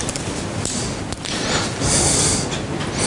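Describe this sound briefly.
Scattered light clicks of a laptop keyboard and trackpad being typed on, over quiet room noise.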